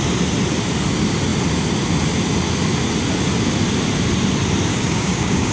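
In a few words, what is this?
ambient noise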